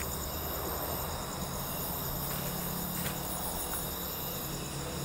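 Night insects, crickets, chirping in a steady high-pitched chorus with a fast, even pulse. A low steady hum comes in about halfway through.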